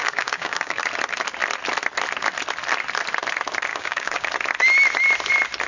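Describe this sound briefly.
Audience applauding steadily at a curtain call.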